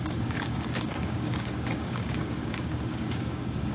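Foil potato chip bag crinkling and crackling in irregular snaps as a hand rummages inside and pulls out a chip, over a steady low background hum.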